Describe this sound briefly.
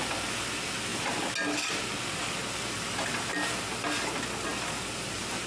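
Fried rice sizzling in a cast-iron skillet as it is stirred and tossed with a spatula, with irregular scrapes and knocks of the spatula against the pan.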